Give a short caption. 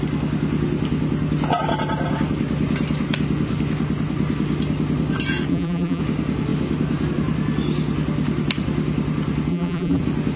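A steady, low engine-like drone that does not change, with scattered faint clicks and ticks on top.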